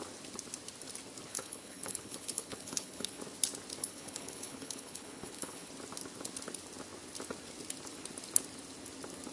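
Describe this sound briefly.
Wood fire in a fireplace crackling, with many irregular sharp pops and snaps over a low, steady rush of the burning logs.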